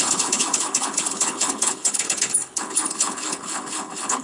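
A fast, uneven run of sharp mechanical clicks and scraping, many a second, thinning out near the end.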